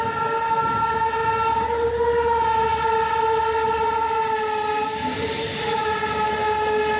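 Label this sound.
train horn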